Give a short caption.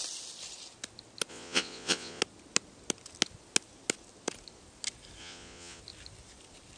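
Hammer striking rock.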